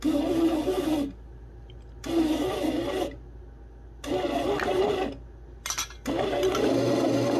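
Bread machine's motor running as its paddle kneads the dough, heard as a steady hum in short stretches of about a second, broken by abrupt gaps, then a longer stretch near the end. A few sharp clicks come just before the last stretch.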